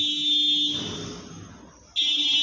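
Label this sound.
buzzer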